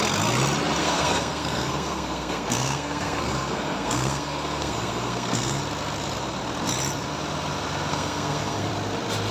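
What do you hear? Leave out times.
Diesel engines of Mahindra Yuvo tractors running under load as they wade through deep water with trailers.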